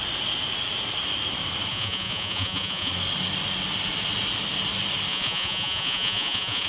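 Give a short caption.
Handheld angle grinder working a steel lighting pole.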